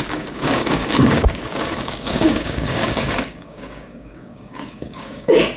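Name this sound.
chip bag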